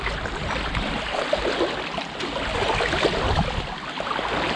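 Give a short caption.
Lake water lapping and sloshing at the shallow edge, with wind rumbling on the microphone and a few sharp clicks.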